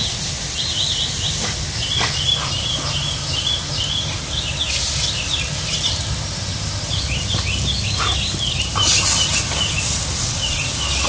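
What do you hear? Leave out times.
Lawn sprinkler spraying water with a steady hiss.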